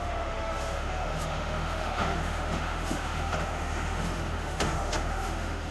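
Massey Ferguson 385 tractor's diesel engine running steadily under load as it pulls a tine cultivator through the soil, its pitch wavering a little, with a few short sharp clicks.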